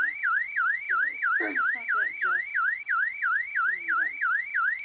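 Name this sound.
computer alarm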